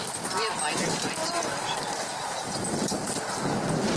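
Hoofbeats of a horse cantering on sand arena footing, under faint background voices.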